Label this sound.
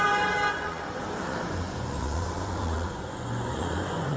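car horn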